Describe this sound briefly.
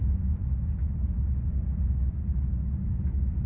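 Inside the cabin of an Airbus A350-900 at takeoff power: a steady low rumble of its Rolls-Royce Trent XWB engines and rushing air, through the last of the takeoff roll and into the climb-out.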